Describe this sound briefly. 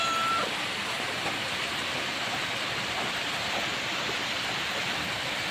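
Steady hiss of rain falling.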